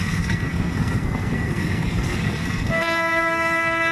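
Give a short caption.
GRU 20 diesel-electric locomotive accelerating a passenger train under load, heard from the coach just behind it: steady engine and wheel rumble with a faint high whine.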